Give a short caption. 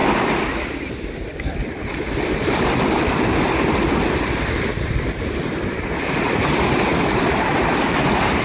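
Small sea waves breaking and washing up over sand.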